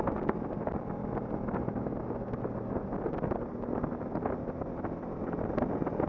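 Motorcycle engine running steadily at road speed, with wind buffeting the on-bike camera's microphone and scattered small clicks.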